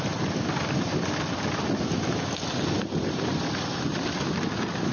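Steady wind buffeting the microphone over a low, even rumble of movement, recorded while following close behind a racing bullock cart on a dirt road.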